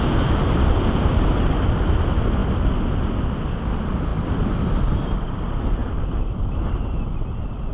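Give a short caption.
Airflow rushing past the onboard camera of the Musger MG12a in flight, with a thin wavering high whistle over the rush.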